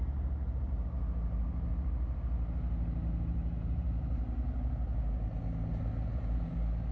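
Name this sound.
truck horn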